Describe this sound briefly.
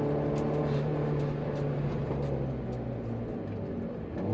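Hyundai Veloster N 2.0-litre turbocharged four-cylinder engine, swapped into a 1991 Hyundai Excel, heard from inside the stripped cabin as it accelerates on track, its pitch climbing and dropping back several times.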